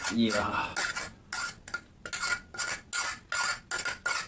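A metal spoon scrapes egg bhujiya out of a metal cooking pot onto a steel plate. It makes a run of short scrapes, about two a second, each with a faint metallic ring.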